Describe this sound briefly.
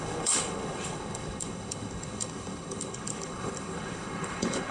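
Stainless steel cookware and a lid being handled, with a few sharp clanks of metal on metal.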